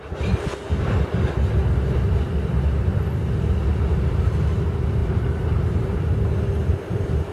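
Freight train's covered hopper cars rolling past at a grade crossing: a steady low rumble of steel wheels on the rails.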